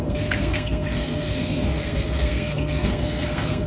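Aerosol hairspray can spraying with a faint, weak hiss for about three seconds. The can is still about half full, but the owner thinks its pump is broken.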